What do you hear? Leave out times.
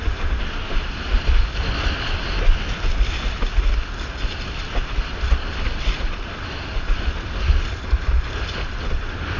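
Wind buffeting the microphone in constant gusty rumbles over the hiss and splash of water rushing past a Starboard 94 windsurf board sailing through chop.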